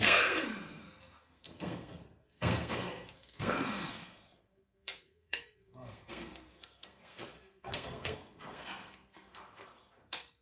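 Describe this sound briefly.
Socket ratchet clicking and metal tools clinking as the camshaft bearing cap bolts on a cylinder head are turned and tightened.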